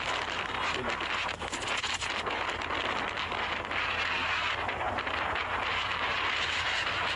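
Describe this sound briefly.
Strong, gusty wind from a nearby tornado rushing across the microphone: a loud, steady, noisy rush with crackling gusts and a low rumble underneath.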